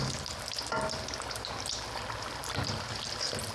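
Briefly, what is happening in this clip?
Beef samosas deep-frying in hot oil.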